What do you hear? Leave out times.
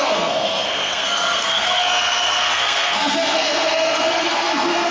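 A velodrome crowd shouting and cheering while cyclists race on the track, many voices overlapping.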